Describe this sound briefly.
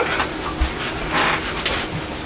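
Telephone ringback tone through a smartphone's speakerphone while a call rings out.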